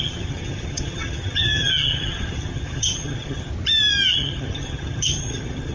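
A bird calling in the woods: two short, slightly falling calls about two seconds apart, with a few brief high chips between them.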